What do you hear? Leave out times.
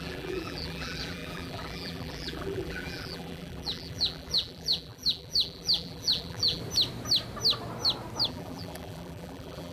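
Chickens calling: soft, high chirps and clucks from a hen with chicks.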